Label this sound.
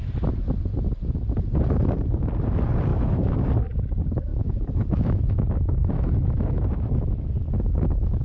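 wind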